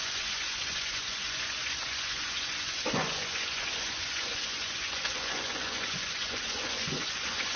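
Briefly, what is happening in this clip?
Seasoned beef roast searing in hot grease in a skillet.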